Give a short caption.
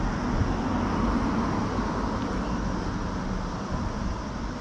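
City street ambience: a steady wash of road traffic noise.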